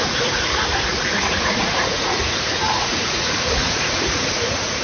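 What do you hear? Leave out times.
Steady, even hiss and rush of industrial noise in a thermal power plant's boiler house around the burners, with no breaks or changes.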